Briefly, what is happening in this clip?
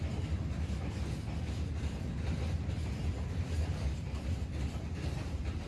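Empty open-top freight wagons rolling past, their wheels rumbling and clacking steadily over the rail joints.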